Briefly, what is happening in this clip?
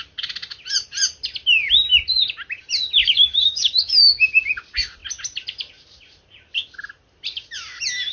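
Oriental magpie-robin singing.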